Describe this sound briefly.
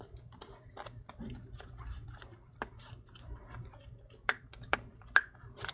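Scattered light clicks and taps of small plastic and metal laptop parts being handled as the DC jack cable is routed and pressed into place.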